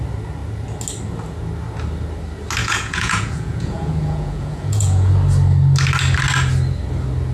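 Computer keyboard keystrokes in a few short, quick bursts as numbers are typed into table cells, over a low hum that swells in the middle.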